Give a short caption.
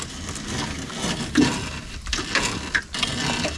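Crab drop net's rope being hauled in hand over hand over the side of a small boat: irregular knocks, creaks and rubbing.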